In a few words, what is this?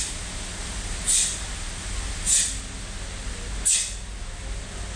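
exhalation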